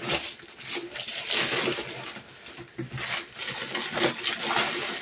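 Cardboard air fryer box being opened by hand: its flaps and the packaging inside rustle, scrape and crinkle irregularly, with a few small knocks.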